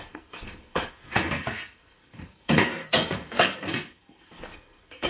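Kitchen clatter: a series of knocks and bumps as tins and jars are handled and put away, with a cupboard door being opened and shut. The loudest knocks come about three seconds in, with a few more near the end.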